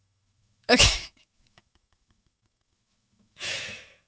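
A woman's short, breathy exhale near the end, like a soft sigh or a laugh through the nose, after a loud single spoken word about a second in.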